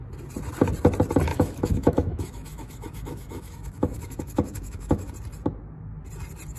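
Metal tools clinking as a hand rummages through a bin of sockets and bits, with a knock at the start. Then a brush scrubs caked dust off the plastic housing of a wet/dry vacuum motor in repeated short strokes, quickening near the end.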